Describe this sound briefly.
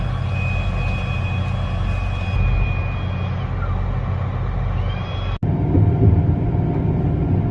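Combine harvester and tractor engines running steadily in a corn field, a constant low machinery drone.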